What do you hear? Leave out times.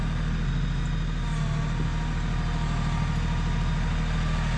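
Compact tractor's diesel engine running steadily.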